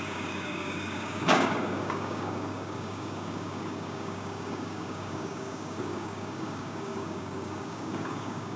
berlin - eisfabrikskelett
eisfabrik, skelett, deconstruction, TLG, monument, monumental care, veb kuehlhaeuser